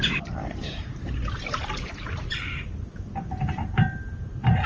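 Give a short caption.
Propeller change on a Mercury outboard's lower unit.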